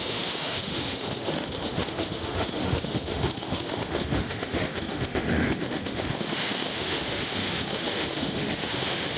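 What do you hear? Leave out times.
Fireworks display.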